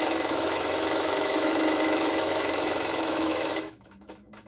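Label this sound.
sewing machine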